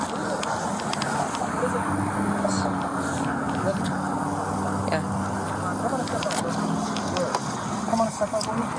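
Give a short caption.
Steady roadside traffic noise with the low hum of car engines, picked up by a police body camera's microphone.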